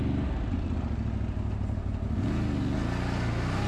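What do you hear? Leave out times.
ATV engine running and revving, its pitch rising and falling.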